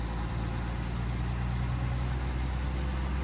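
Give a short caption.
A road train's diesel engine drones steadily, heard from inside the cab.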